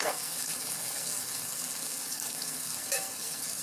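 Boneless chicken pieces sizzling steadily in shallow oil in a nonstick frying pan, fully fried, as a slotted spatula moves them about. The spatula knocks lightly on the pan just after the start and gives a louder clink about three seconds in.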